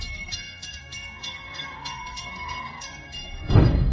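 Railroad crossing bell ringing in quick, even strikes, about four a second. A loud whoosh swells up near the end.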